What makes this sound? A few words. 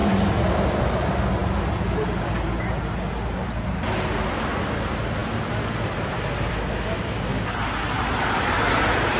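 road traffic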